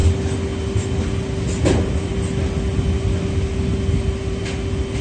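Freight train of steel-coil flat wagons rolling past: a steady low rumble of wheels on rail with a steady hum and a few sharp clacks, the loudest about one and a half seconds in, as the last wagons go by.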